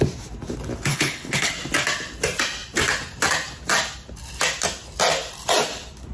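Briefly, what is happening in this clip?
Objects being handled on a work surface: irregular clicks and knocks, with a few short rustling bursts.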